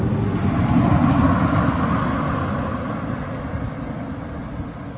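Engine noise of something passing, a rumble with a hiss that swells to a peak about a second in and then slowly fades.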